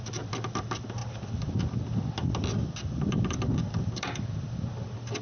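Small, scattered clicks and scrapes of a plastic fuel-line disconnect tool being pressed into the quick-connect fitting of a fuel line on the fuel pump assembly, handled with gloved fingers; the sharpest click comes about four seconds in.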